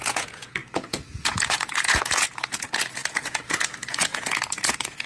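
Foil blind-bag packet crinkling in irregular crackles as hands tear it open and pull it apart, starting a moment in.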